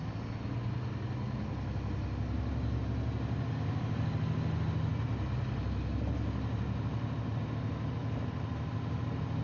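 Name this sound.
bus engine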